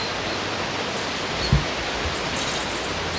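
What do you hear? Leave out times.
Steady outdoor background hiss in a forest.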